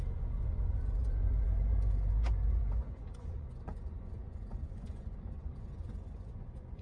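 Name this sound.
vehicle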